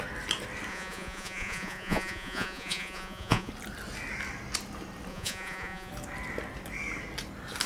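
Crows cawing repeatedly in the background, with a few sharp clinks of a steel tumbler and plates at the table, the loudest about three seconds in.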